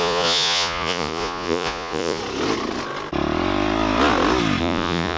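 Dirt bike engine revving hard, its pitch rising and falling again and again as the throttle is worked. About three seconds in it gets louder and deeper.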